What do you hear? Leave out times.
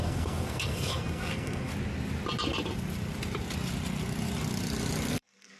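A steel wok on a gas burner: a loud steady rush of flame and hissing, with a few sharp metal scrapes and clinks as a utensil works the pan.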